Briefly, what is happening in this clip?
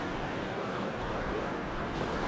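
Stream water rushing over rocks, a steady hiss-like wash.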